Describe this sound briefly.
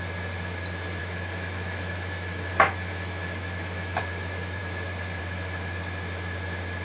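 A steady machine hum with a thin high whine over it, of the sort an air conditioner or fan gives in a small room.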